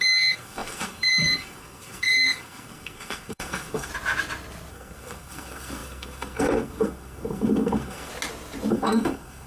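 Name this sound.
bread maker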